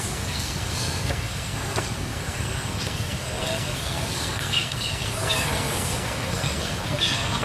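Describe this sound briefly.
Outdoor pond ambience.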